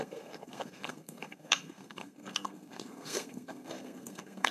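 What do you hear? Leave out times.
Close-miked eating sounds: biting into and chewing a soy-sauce-glazed chicken thigh with rice, with irregular crunches.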